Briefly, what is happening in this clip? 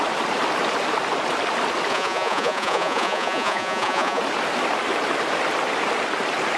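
Stream water flowing steadily over rocks, an even rushing noise.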